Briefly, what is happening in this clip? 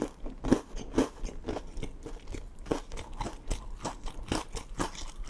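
Close-miked biting and chewing of crunchy brown biscuits: a continuous run of sharp crunches and crackles as pieces are bitten off and chewed.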